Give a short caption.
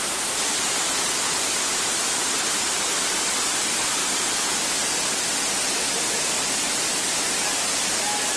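Steady rush of whitewater pouring over a bedrock waterfall drop on a mountain creek, an even noise without a break.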